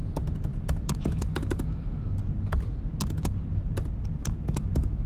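Typing on a computer keyboard: irregular key clicks, several a second, over a low steady hum.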